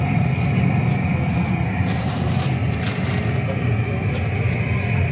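Steady low rumble of a running engine or motor, with a steady high whine over it and a short run of clattering about halfway through.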